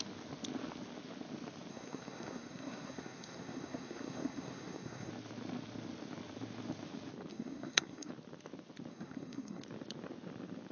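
Wood campfire crackling and hissing, with scattered small pops and one sharp, loud pop about seven and a half seconds in.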